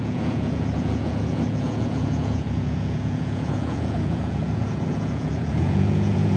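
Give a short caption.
Diesel engines of a self-loading concrete mixer and a telescopic handler running steadily.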